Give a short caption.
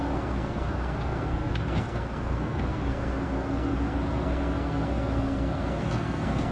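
Diesel engine of an old crawler excavator running steadily as it works its boom and bucket, with scattered short clanks.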